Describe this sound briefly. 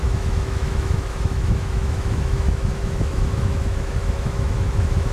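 Wind buffeting the microphone over the rush of water and the steady drone of a motorboat engine.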